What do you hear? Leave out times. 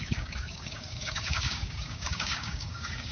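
Garden hose spraying water against vinyl house siding, the water splashing and trickling down onto the pavement as the siding is rinsed.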